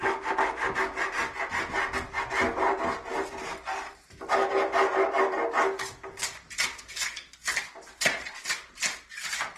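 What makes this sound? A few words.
knife cutting foam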